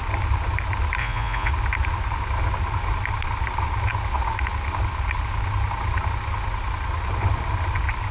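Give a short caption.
Underwater sound picked up by a camera in a housing on the seabed.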